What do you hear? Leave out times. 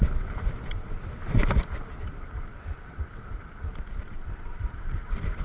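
Mountain bike being ridden over a rough sandy dirt trail: wind and tyre rumble on the camera microphone, broken by sharp knocks and rattles as the bike hits bumps.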